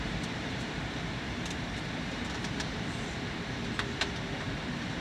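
Steady cabin noise of an Air Canada Airbus A320 in flight: engines and rushing air heard through the window seat, with a few small clicks about halfway through.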